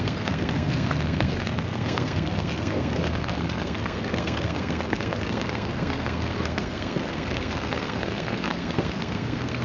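Steady rain falling on wet pavement and puddles: a constant hiss dotted with many separate drop ticks. A low hum underneath stops about six and a half seconds in.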